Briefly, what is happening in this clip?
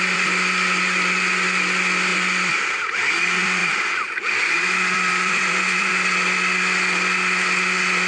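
Chainsaw with a narrow carving bar cutting into a small log, its pitch dipping briefly a few times as the chain takes load.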